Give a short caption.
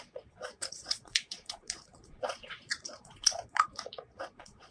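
Close-miked eating: biting, crunching and chewing, with crackles as cooked prawns are pulled apart by hand.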